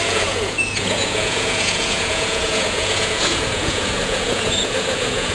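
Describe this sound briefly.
Electric walk-behind tractor's motor and gear drive whining, its pitch wavering up and down under the load of pushing dirt, over a steady hiss, with a few sharp clicks.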